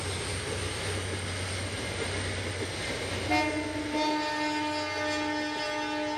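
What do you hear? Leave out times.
Two diesel locomotives hauling a passenger train past, their engines running with a low rumble that grows louder as they approach. Wheels clatter on the rails.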